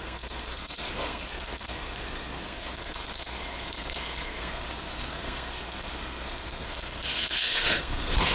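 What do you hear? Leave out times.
Computer keyboard typing and mouse clicks, faint and in scattered clusters of keystrokes.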